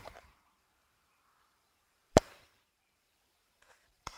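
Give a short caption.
Several short, sharp knocks.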